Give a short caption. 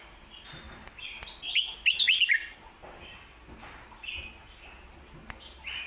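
Caged red-whiskered bulbul singing.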